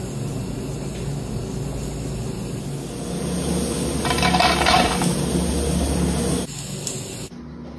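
A metal spoon clinking and scraping against a dish in a short cluster about four and a half seconds in, over a faint low steady hum.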